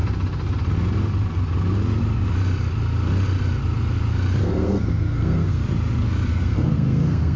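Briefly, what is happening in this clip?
Off-road vehicle engine running, its pitch rising and falling several times as it revs up and eases off.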